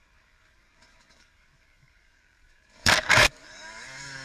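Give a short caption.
Yamaha YZ125 two-stroke single-cylinder motocross engine revving up and down under riding.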